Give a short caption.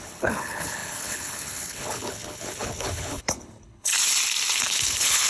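Food frying in hot oil in a cast-iron skillet over charcoal.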